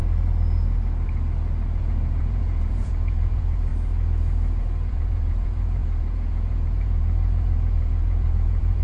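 Steady low diesel engine rumble heard from inside a lorry's cab while the truck is towed uphill on snow by a tractor.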